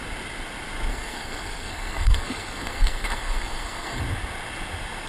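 Footsteps on a rocky trail with a hiking stick knocking against stones. The sharpest knock comes a little past one and a half seconds in, with lighter knocks and thuds after it.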